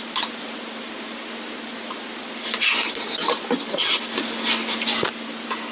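Scissors snipping through hair with a couple of small clicks just under half a second in, then a flurry of sharp clicks and rustles as the hair and scissors are handled, over a faint steady hum.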